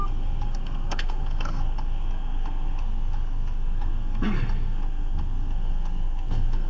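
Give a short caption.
A car's indicator relay ticking fast and evenly inside the cabin of a car pulled over on the shoulder, over a steady low rumble of the idling engine and passing traffic.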